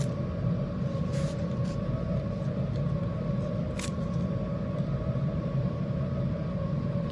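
Steady low room hum, with a few faint crinkles of plastic packaging being peeled off a foam squishy toy.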